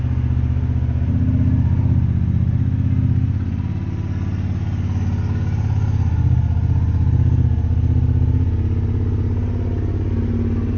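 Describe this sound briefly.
Honda VTR250's 90-degree V-twin idling steadily through a Moriwaki aftermarket muffler.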